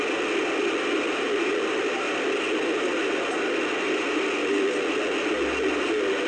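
CB radio receiver putting out a steady static hiss through its speaker, with faint warbling traces of distant skip signals mixed in.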